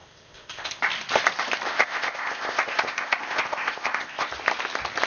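Audience applauding, breaking out suddenly about half a second in after a near-quiet pause, with many dense, overlapping claps.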